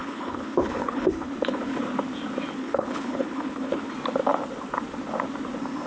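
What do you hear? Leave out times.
Muffled underwater sound picked up by a GoPro in its waterproof housing: a low steady hum with scattered faint clicks and taps.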